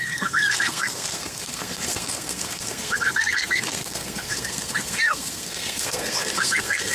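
Young greylag geese giving short, high-pitched peeping calls in quick clusters while they feed, with scattered sharp clicks between the calls.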